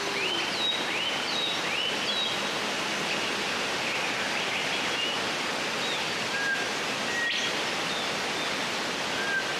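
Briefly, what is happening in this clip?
Wild birds calling in the bush over a steady faint hiss: scattered short chirps and whistles.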